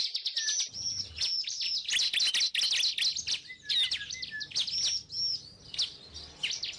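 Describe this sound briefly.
Recorded prinia (ciblek) calls played as a lure.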